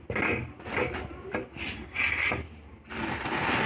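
Thin plastic carrier bag crinkling and rustling as vegetables are pulled out of it, with a few sharp knocks among the rustles. Near the end there is a longer stretch of steady rustling.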